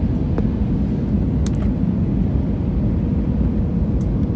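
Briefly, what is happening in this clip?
Steady cabin roar inside an Airbus A320neo on approach to land: its Pratt & Whitney PW1100G geared turbofan engines and the rush of air, with a faint steady tone running through it.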